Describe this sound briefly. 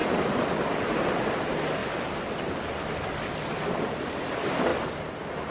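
Surf and wind buffeting the microphone, with boat engines droning steadily underneath.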